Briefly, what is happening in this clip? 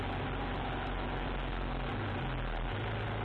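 1987 BMW R80RT's air-cooled boxer twin engine running loud and close on the move, mixed with wind noise.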